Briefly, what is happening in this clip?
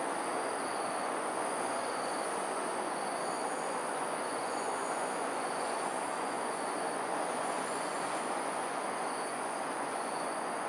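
Steady evening outdoor ambience: a constant hiss of distant traffic and city noise.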